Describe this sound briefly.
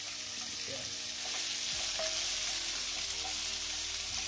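Sliced onions, green chillies and curry leaves sizzling steadily in hot oil in a non-stick kadai over a tempering of mustard seeds, urad dal and jeera, stirred with a wooden spatula.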